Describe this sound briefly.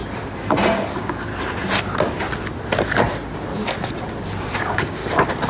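Pages of a paper book being handled and turned by hand: a series of soft paper rustles and light knocks.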